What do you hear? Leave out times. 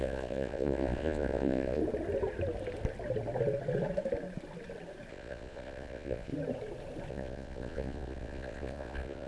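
Muffled gurgling and sloshing of water heard from underwater, as snorkelers swim and fin through a clear spring.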